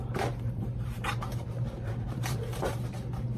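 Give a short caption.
Cardboard doll box being opened by hand.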